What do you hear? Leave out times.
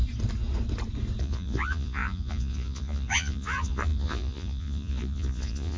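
Newborn puppies nursing: soft suckling and smacking clicks, with a few short, high squeaks and whimpers.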